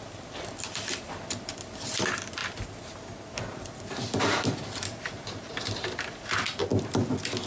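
Paper and cardstock being handled and pressed into place on a cutting mat: irregular rustling and short taps and clicks, with a few sharper clicks, the loudest a little under six and a half seconds in.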